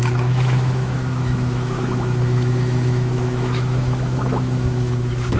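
Boat motor running with a steady low hum, with a few light knocks, the two loudest close together near the end.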